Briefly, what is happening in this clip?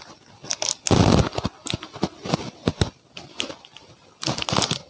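Plastic chocolate-bar wrappers being handled and crinkled.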